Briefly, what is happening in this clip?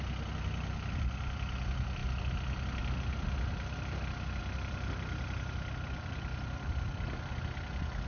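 Caterpillar 302.7D CR mini excavator's diesel engine running steadily at working speed while it digs and swings.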